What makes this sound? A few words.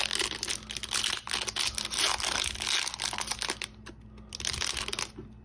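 card pack wrapper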